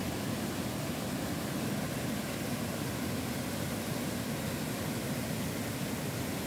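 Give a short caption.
Water pouring over a stepped stone weir and rushing through rocky rapids below: a loud, steady, unbroken rush.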